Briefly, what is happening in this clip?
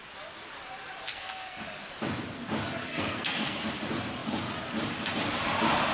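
Live ice hockey play heard from the arena: sharp knocks of sticks, puck and bodies against the boards over the scrape of play.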